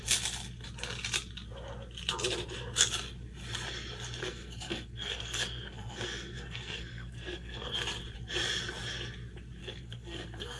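Close chewing and crunching of a chocolate-coated Oreo ice cream cone, an irregular run of crisp little crunches over a faint low hum.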